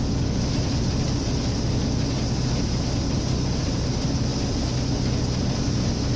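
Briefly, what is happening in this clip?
Claas Matador Standard combine harvester running steadily under load while cutting and threshing triticale, heard from the open driver's platform. It is a continuous engine drone with a steady high hiss over it.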